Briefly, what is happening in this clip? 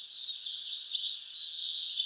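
A faint, continuous chorus of small birds chirping and trilling, many quick overlapping calls with no low sound beneath them.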